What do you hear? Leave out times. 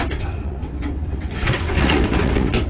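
Racing pigeons cooing in the loft.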